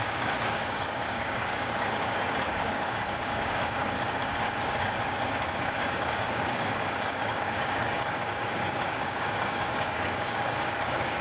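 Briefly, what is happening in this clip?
Freightliner Classic semi truck's diesel engine idling steadily, with a constant whine over the rumble.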